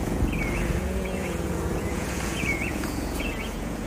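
Honeybees buzzing around the hive as a faint, wavering hum, with a few short bird chirps over it.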